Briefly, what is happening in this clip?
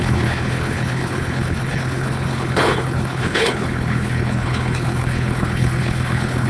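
Kubota tractor's diesel engine running steadily while its front loader handles large square straw bales, the engine note shifting a couple of times.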